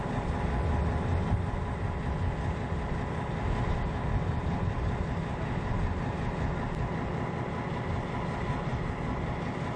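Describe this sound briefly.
Diesel locomotive running with a short freight train: a steady engine drone over low rail rumble, growing louder.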